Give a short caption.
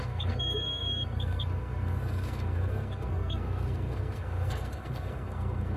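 Bobcat E35 compact excavator's diesel engine running steadily while digging, with a few short knocks.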